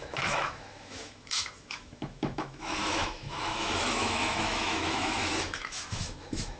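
Fabric being handled and smoothed, with a few sharp clicks, then a rotary cutter rolling through layered fabric on a cutting mat for about three seconds, a steady hiss.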